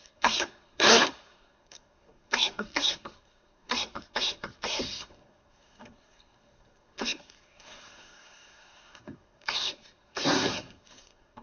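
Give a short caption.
Cordless drill driving screws into the timber frame, running in a series of short bursts with pauses between them.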